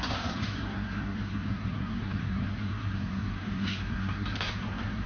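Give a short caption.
Diesel engine of heavy demolition equipment running steadily, with scattered cracking and crunching of debris as a long-reach excavator tears at the fire-damaged house.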